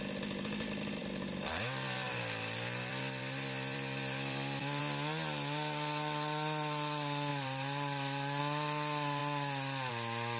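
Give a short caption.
Solo 656 two-stroke chainsaw at full throttle.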